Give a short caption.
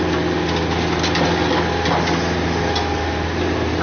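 Komatsu PC45MR mini excavator's diesel engine running steadily while it works its hydraulics, its note strengthening and easing as it swings and digs. Scattered knocks and scrapes as soil drops into the dump truck's steel bed early on and the bucket bites into the earth.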